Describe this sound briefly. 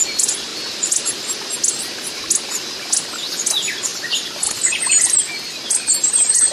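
Coppery-headed emerald hummingbird calling.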